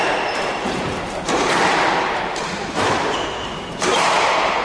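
Squash ball being struck by rackets and hitting the court walls during a rally: three sharp impacts about a second to a second and a half apart, each ringing on in the echo of the court.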